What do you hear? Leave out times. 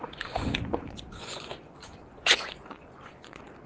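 Close-miked eating sounds from two people eating curry and rice by hand: chewing, wet mouth smacks and occasional crunches.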